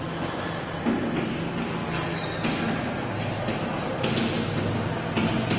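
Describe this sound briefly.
Chalk writing on a blackboard: scattered sharp taps and scrapes of the chalk against the board, over a steady low hum.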